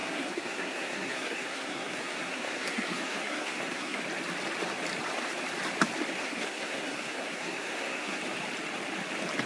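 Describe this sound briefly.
Mountain stream running steadily over granite rocks, a continuous rushing of water. A few brief sharp sounds stand out above it.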